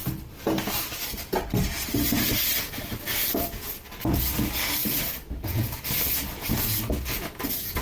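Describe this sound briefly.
Packaging being handled: a styrofoam insert and cardboard box rubbing, scraping and knocking irregularly as flaps are opened and folded.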